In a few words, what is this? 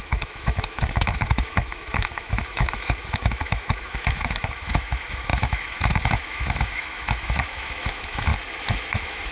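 wind noise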